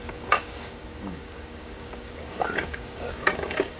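Ceramic flowerpots clinking and knocking as they are handled: one sharp clink about half a second in, then a few lighter taps near the end.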